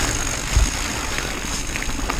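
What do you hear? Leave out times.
Mountain bike (a Trek Fuel EX 7 29er) riding over gravel and dirt trail: steady tyre noise on grit, with frequent sharp clicks and rattles from the bike over bumps and an uneven low rumble.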